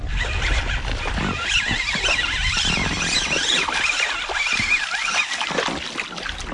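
Dog whining in high, wavering tones for a few seconds. Wind rumbles on the microphone at the start.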